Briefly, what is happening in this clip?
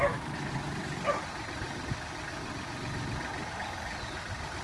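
Tractor engine running steadily under load as its front loader raises a tilting wind-turbine tower.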